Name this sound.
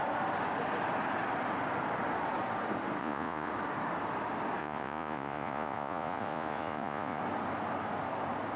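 traffic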